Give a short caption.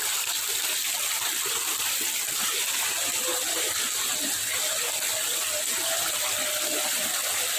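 A small, fast-flowing, stone-lined stream running over rocks: a steady rush of water.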